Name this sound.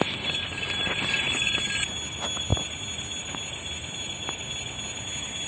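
crossing signal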